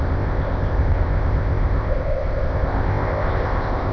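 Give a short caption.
Heavy diesel truck engine idling steadily: a continuous low rumble.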